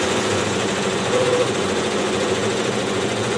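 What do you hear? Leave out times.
Several multi-needle commercial embroidery machines stitching together: a steady mechanical clatter and hum.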